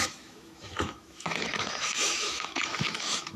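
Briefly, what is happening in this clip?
Handling noise: irregular clicks and scrapes of plastic food containers being moved and the phone being handled close to the microphone.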